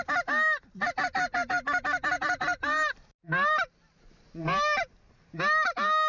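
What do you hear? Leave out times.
Goose call blown by hand close to the microphone.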